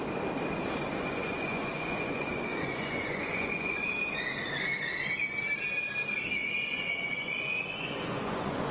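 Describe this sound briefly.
New York City subway train of stainless steel cars running into and along an underground station platform, with a steady loud rush and rumble of steel wheels on rail.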